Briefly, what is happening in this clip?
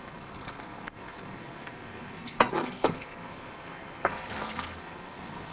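A metal shovel clinking and scraping against a covered metal pot and grill as embers are heaped on the lid for heat from above. The clinks are scattered.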